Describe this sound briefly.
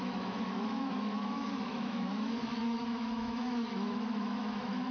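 Several 1/5-scale RC dirt oval race cars with small two-stroke gasoline engines running together at high revs, a steady engine drone whose pitch dips and rises as the cars go through the turns.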